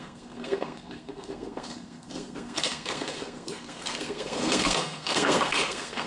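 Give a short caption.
Hands rustling and crinkling the tags and packaging on a new motocross helmet as they are pulled off.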